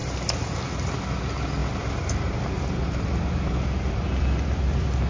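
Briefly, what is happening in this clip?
Chana dal fritters frying in oil in a wok: a steady sizzle over a low steady rumble, with a couple of light clicks.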